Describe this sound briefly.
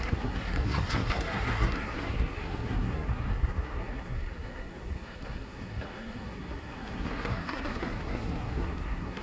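Wind buffeting the microphone and knobby mountain-bike tyres rolling over a dry dirt trail on a fast downhill run, with scattered clicks and rattles from the bike.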